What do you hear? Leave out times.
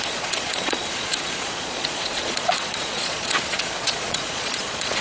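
Horse's hooves striking hard, dry dirt at a trot.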